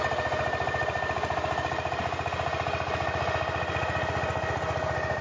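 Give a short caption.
Single-cylinder diesel engine of a two-wheel power tiller running steadily with a fast, even chugging beat while it drives the rotary tiller through the soil.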